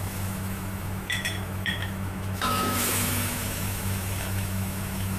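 Metal slotted spatula clinking twice against the dishware, then scraping through a steel wok as curry is scooped out, with a hiss that fades over a second or so. A steady low hum lies underneath.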